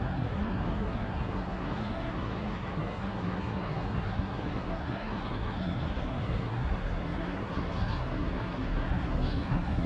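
Steady outdoor background noise with a few faint, high bird chirps and trills.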